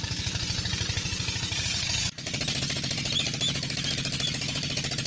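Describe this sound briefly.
An engine running steadily with a rapid, even knocking beat that does not change.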